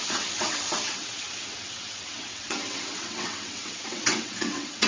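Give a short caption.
Mushrooms, onions and tomatoes sizzling in a metal kadai while a steel spatula stirs and scrapes them around the pan, with sharp clinks of the spatula against the metal coming in spells.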